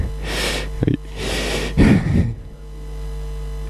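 Soft, breathy laughter in a few short bursts over the first couple of seconds, over a steady low electrical hum that is left on its own near the end.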